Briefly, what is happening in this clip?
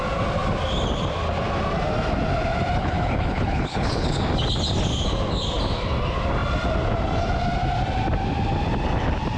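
Karts racing round a track: their motors run continuously, whining up and down in pitch as they accelerate and slow.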